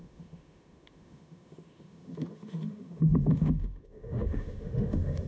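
Splashing and knocking at the side of a kayak as a hooked smallmouth bass is fought and brought in, in a loud, choppy burst about two to three and a half seconds in.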